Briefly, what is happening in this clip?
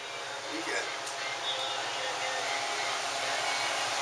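Tater tots deep-frying in a pot of hot peanut oil: a steady sizzling hiss that grows gradually louder.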